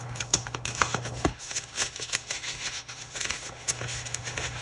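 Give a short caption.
Dollar bills and plastic cash-binder envelopes being handled: soft paper rustling and crinkling with many small, faint clicks and taps.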